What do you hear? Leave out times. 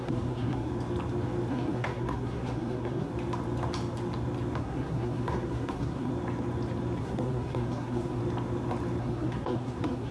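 A cooking utensil clinking and scraping against a pot as a mixture is stirred.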